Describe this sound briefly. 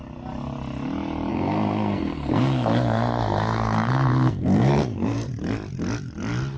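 Side-by-side UTV engine revving up and down several times as the machine strains on a steep slope of soft dune sand.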